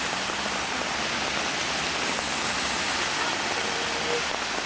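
Steady rush of water: heavy rain falling on a flooded street while cars plough through the deep floodwater, their tyres throwing up spray.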